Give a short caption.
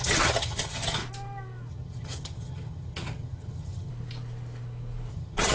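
Foil booster-pack wrapper crinkling as it is torn open and the cards pulled out.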